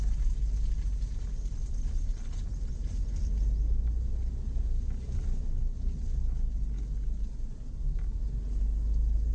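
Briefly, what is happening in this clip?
Steady low rumble inside a Tata Tiago hatchback's cabin as it rolls slowly over a rough brick-paved lane.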